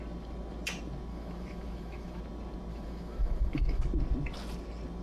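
Close-miked eating sounds: chewing with a couple of sharp wet mouth clicks, one about half a second in and one near the end, and a cluster of low thuds in the middle.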